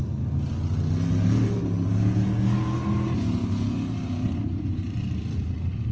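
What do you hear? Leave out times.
Winged sprint car's V8 engine running hard around a dirt oval, its pitch climbing and dropping as the driver gets on and off the throttle through the turns.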